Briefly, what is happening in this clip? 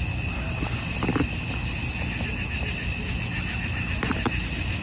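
Chorus of night-calling insects.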